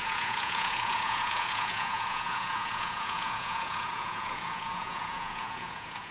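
Toy train's small motor and gears whirring steadily as it runs round its track, growing fainter near the end.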